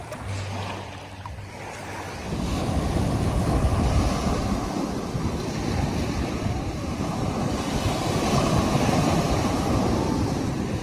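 Sea water washing over the sand at the shoreline, then, from about two seconds in, louder waves breaking and rushing up a sand beach, with wind buffeting the microphone. The sound cuts off suddenly just before the end.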